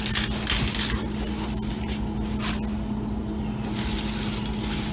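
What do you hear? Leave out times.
Light rustling, crackling and tearing as basil leaves are stripped off their stems by hand, over a steady low hum.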